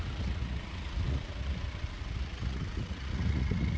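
Wind rumbling and buffeting on the microphone in uneven gusts, over a steady hiss.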